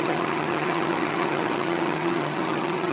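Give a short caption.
Airbus A320's jet engines at low power, heard inside the passenger cabin: a steady hum with one constant tone over a broad rushing noise.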